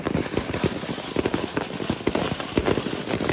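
Many fireworks going off at once: a dense, unbroken run of pops and bangs, several a second, with no pause.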